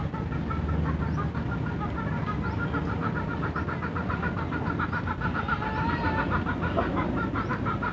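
Chickens clucking, a steady run of short calls.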